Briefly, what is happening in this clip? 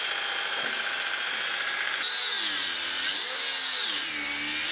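Power grinders working steel: a steady, loud grinding hiss with a high motor whine.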